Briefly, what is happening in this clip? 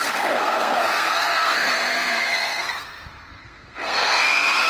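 Arrma Mojave 6S BLX 1/7-scale RC desert truck's brushless motor and drivetrain screaming under hard throttle, with tyre noise on pavement.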